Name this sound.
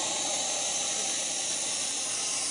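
model aircraft engine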